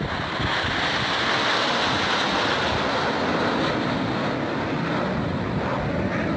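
A formation of seven jet aircraft passing overhead: a loud, steady rush of jet-engine noise that builds at the start and begins to ease near the end.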